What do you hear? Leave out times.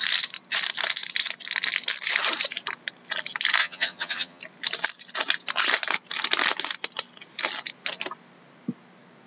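Foil wrapper of a hockey card pack being torn open and crinkled by hand.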